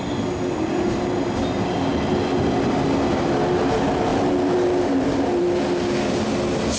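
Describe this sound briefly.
JR 115-series electric multiple unit departing.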